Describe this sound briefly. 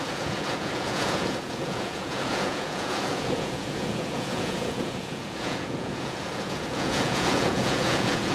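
Tropical-storm wind gusts and wind-driven rain blowing across the microphone in a steady, loud rush.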